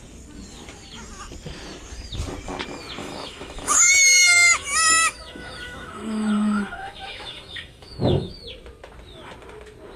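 A goat bleating loudly: one wavering call of about a second, followed at once by a shorter a half, about three and a half seconds in. Faint, short, high chirping calls recur throughout.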